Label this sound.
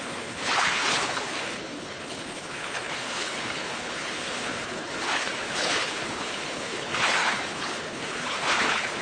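waves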